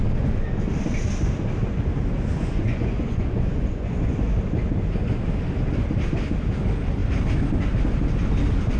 Mediapark, Köln - pedestrian bridge, trains, night ambience
Köln, Mediapark, pedestrian bridge, busy train traffic here all day and night
(Sony PCM D50, Primo EM172)